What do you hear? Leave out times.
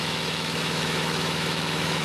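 Portable circular-saw sawmill running on its old Volkswagen engine.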